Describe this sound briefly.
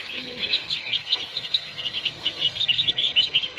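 Chicken chicks peeping.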